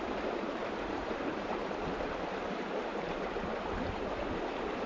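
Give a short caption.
Creek water flowing steadily, an even rushing babble with no breaks, the creek running at above-average flow.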